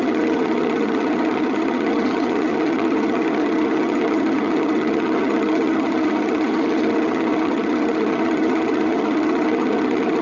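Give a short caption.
Steady mechanical whirr and clatter of a cine film projector running, a constant hum that does not change with the pictures.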